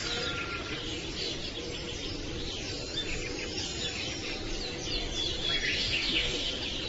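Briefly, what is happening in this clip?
Small birds chirping and trilling, many short calls and quick trills overlapping, over a steady background hiss.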